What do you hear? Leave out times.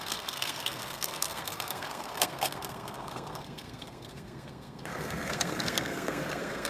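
O gauge model goods train rolling on garden track: the metal wheels of the wagons make a dense run of fine clicks and rattles over the rails, building up as the train comes closer.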